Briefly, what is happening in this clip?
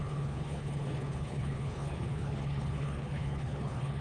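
Kubota M6040 tractor's diesel engine running steadily while pulling a hay rake, a constant drone with a faint steady whine above it.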